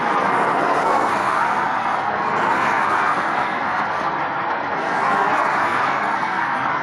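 Steady motorway traffic noise: the hiss of car tyres on the road, swelling gently now and then as cars pass.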